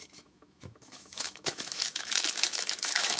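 Foil trading-card pack wrapper crinkling loudly as it is torn open, starting about a second in, after a quieter stretch of light card handling.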